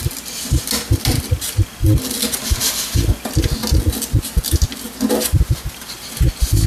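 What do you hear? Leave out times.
Utility knife cutting through a styrofoam sheet and the foam being handled: faint, irregular soft knocks with a few sharper clicks and scratchy crunches.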